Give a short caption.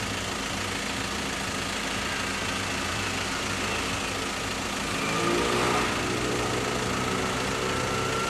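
Car engine idling steadily while waiting at a closed level crossing.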